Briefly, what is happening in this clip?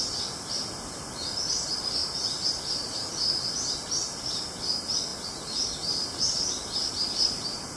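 Forest ambience: a continuous chorus of rapid, high-pitched chirping from wild insects or birds, pulsing unevenly.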